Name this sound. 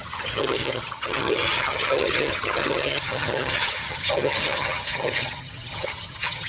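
water splashing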